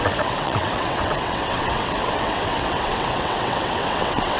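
Steady rushing of flowing water, with a few faint taps and scuffs near the start and again near the end.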